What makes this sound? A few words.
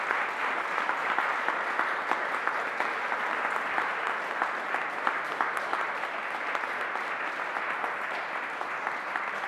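applause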